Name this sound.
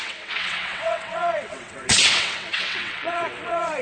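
rifle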